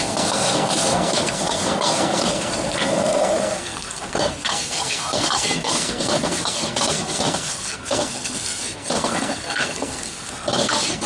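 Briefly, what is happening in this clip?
A metal ladle clanking and scraping in a wok at irregular intervals as noodles and vegetables are stir-fried, with the food sizzling underneath.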